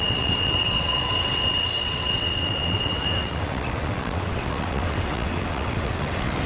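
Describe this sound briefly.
Freight train of autorack cars rolling past: a steady rumble of wheels on rail.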